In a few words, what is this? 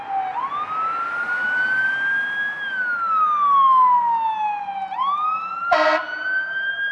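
fire engine siren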